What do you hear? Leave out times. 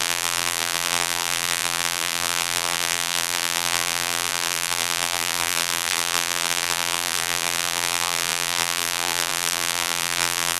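Steady rainfall.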